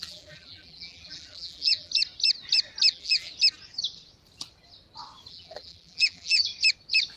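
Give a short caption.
Grey francolin chick peeping.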